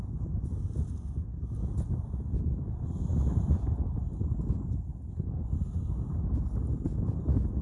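Wind buffeting the microphone in a steady low rumble, with faint rustling as a disposable face mask is unwound from a hand.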